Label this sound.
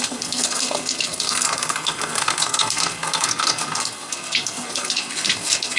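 water tap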